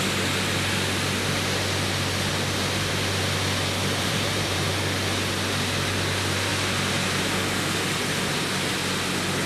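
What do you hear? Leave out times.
Machinery of a circuit-board recycling line running steadily: a constant low hum under an even rushing noise.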